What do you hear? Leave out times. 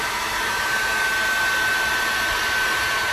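Handheld hair dryer running steadily with a high whine over its rush of air, blowing hot air onto an opened stereo receiver's circuit boards to dry moisture off the microprocessor board.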